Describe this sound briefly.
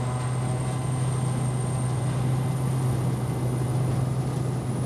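Cessna light aircraft's engine and propeller running at takeoff power, heard inside the cabin: a loud, steady deep drone with a thin high whine that rises slowly.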